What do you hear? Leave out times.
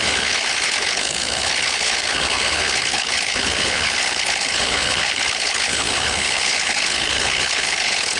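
Working RC model wood chipper running steadily, a continuous mechanical whir with rattling as branches are chipped.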